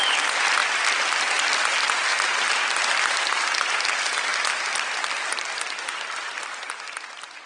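Audience applauding: dense clapping that fades away over the last couple of seconds.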